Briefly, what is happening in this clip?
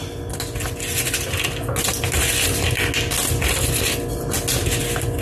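A plastic sandwich bag crinkling as cauliflower crackers are handled and dropped into it: a string of irregular light crackles and rustles.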